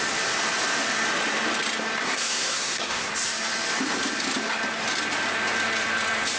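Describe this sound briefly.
Factory assembly-floor noise: a steady machine hum under a continuous rustle, with scattered clicks and knocks of parts and hand tools being handled.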